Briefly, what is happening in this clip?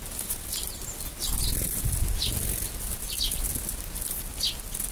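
Sparrows chirping faintly, with many short high cheeps scattered throughout.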